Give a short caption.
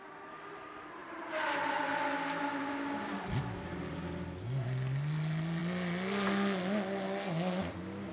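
Porsche 992 GT3 R's naturally aspirated 4.2-litre flat-six race engine idling.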